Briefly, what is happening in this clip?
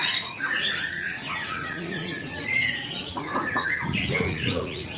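Several caged white-rumped shamas (murai batu) singing at once, a dense tangle of overlapping whistles, trills and chirps that rise and fall.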